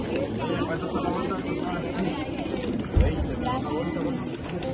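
Open-air market ambience: people talking in the background, with a single low thump about two and a half seconds in.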